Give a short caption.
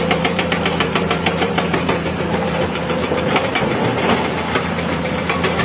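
Caterpillar 320D hydraulic excavator's diesel engine running steadily while the machine digs, with a fast, even pulse to its sound.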